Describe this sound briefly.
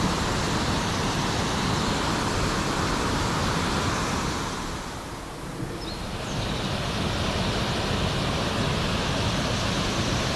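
Wide, low river cascade, water pouring over a rock ledge as a steady, even rushing noise.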